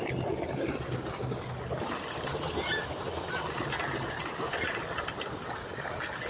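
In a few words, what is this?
ambient noise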